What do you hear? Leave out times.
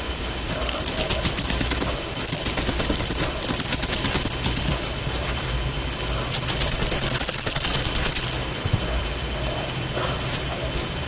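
Felting needle in a pen-style holder jabbing rapidly into wool, joining a needle-felted cat's head to its body. It comes as faint runs of quick clicks in three stretches, with a few sharper single clicks in between.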